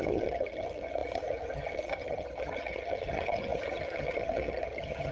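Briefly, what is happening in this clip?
Underwater pool sound picked up by a submerged camera: a steady muffled water rush with scattered sharp clicks and knocks.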